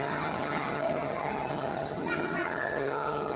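Crowd of children chattering and calling out at once, many voices overlapping in a large hall.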